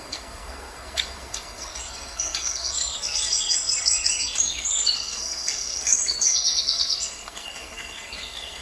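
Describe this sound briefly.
Great spotted woodpecker nestlings begging from the nest hole.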